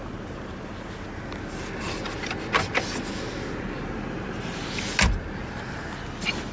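Clicks and a knock from the trim covers of a Lexus ES350's centre console being worked by hand: two light clicks about three seconds in, then one loud knock about five seconds in, over a steady low background noise.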